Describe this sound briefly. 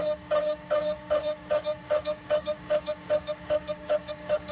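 ShopBot CNC router spindle at 18,000 RPM, its 4 mm two-flute end mill dry-cutting low-carbon steel on a trochoidal path.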